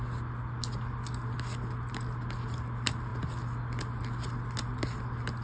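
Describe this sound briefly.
Foil Goddess Story trading cards being flipped through one by one in gloved hands, each card slid off the stack with a light click, irregularly, over a steady low hum.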